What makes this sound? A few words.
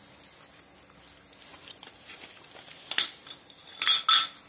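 metal tools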